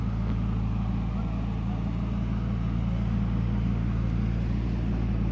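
A steady low motor hum, unchanging, like an engine running at idle.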